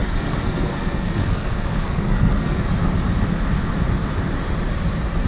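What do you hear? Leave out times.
A car being driven: a steady, low rumble of engine and road noise.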